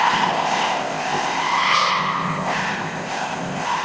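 Small 100 mm FPV quadcopter's brushless motors whining in flight, the pitch rising and falling with the throttle and swelling louder about two seconds in.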